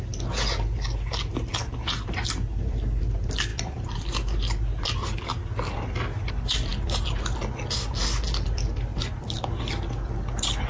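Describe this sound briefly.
Close-up chewing and wet mouth sounds of someone eating rice and stewed salmon with the fingers, made of many short clicks and smacks over a steady low hum.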